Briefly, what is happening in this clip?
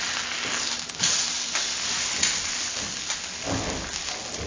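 Food sizzling on a teppanyaki griddle, with many short clicks and scrapes of metal spatulas working it.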